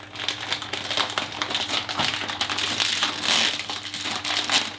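Plastic chocolate-bar wrapper crinkling and rustling in the hands as someone picks and pulls at it, struggling to get it open.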